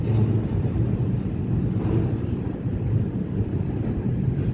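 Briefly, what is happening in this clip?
Train rolling past, a steady low rumble.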